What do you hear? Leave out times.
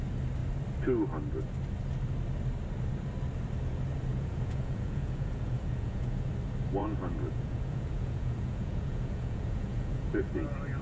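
Steady low drone in an Airbus airliner's cockpit on final approach, the noise of engines and airflow. Short voice callouts come now and then.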